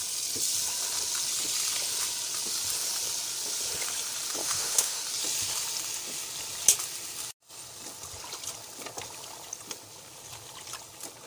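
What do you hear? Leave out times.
Spiced masala sizzling in a pot on the stove.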